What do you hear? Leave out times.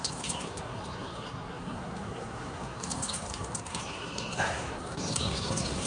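Water wrung from a dew-soaked cloth rag dripping and trickling into a small stainless-steel pot, with many small splashes and drips.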